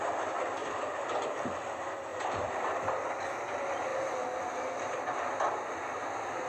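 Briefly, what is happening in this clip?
Komatsu PC200-8 hydraulic excavator working: a steady run of its six-cylinder diesel engine and hydraulics with a faint whine, and a few faint knocks as it digs and loads soil.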